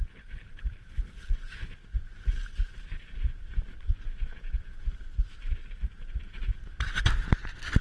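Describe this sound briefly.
Mountain bike ridden down a rough, muddy track, picked up by a chest-mounted camera: constant low rumble with many knocks and thumps from the bumps, and a steady high hum.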